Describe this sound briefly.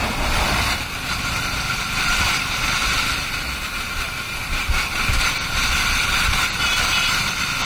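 Yamaha R15 V3 motorcycle on the move: steady wind rush over the microphone mixed with engine and road noise.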